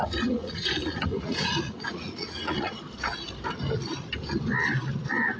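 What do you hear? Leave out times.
Hand-milking of a cow into a steel bucket: jets of milk squirting against the metal in a quick, steady rhythm of short ticks.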